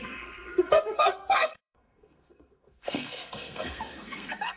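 A person laughing in a few loud, short bursts about a second in, cut off abruptly; a second of silence, then a steady hiss of room noise.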